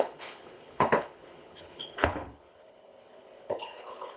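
Knocks and bumps of things being handled and set down in a kitchen, with a cupboard or drawer shut among them: about five separate knocks, the loudest a little past two seconds in.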